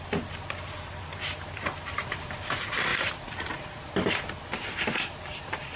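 US paper dollar bills rustling and crinkling as they are pulled from a binder envelope and counted by hand: a scattering of short, crisp rustles, busiest about halfway through.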